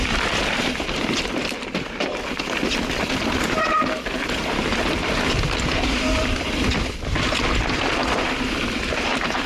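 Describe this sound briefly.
Mountain bike riding down a loose trail: wind rushing over the microphone, with tyres crunching on loose dirt and gravel and the bike knocking and rattling over bumps.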